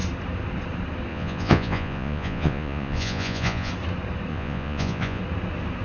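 Light clicks and taps of clear plastic card holders as trading cards are handled and set down on a table, a few scattered sharp clicks with the loudest about two seconds in, over a faint steady low hum.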